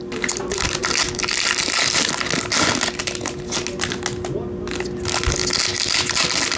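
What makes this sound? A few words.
foil wrapper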